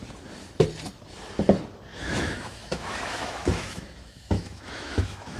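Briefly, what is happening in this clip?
Footsteps in a small, echoing room.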